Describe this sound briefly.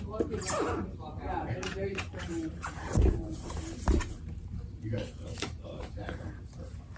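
Handling noise from a small plastic camera being fiddled with: scattered light clicks and rustles.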